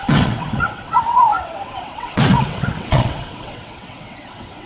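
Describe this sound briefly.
Aerial fireworks shells bursting: five sharp booms.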